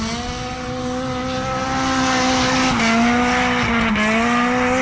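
Drift car's engine held at high revs, the pitch climbing at the start and then holding steady with two brief dips, over the screech of the rear tyres sliding sideways.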